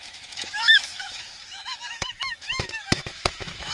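Roller coaster riders shrieking in many short, arching whoops, with a few sharp clacks from the ride in the second half and a louder shriek at the very end.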